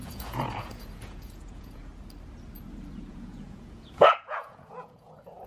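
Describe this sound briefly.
Australian cattle dogs barking during play.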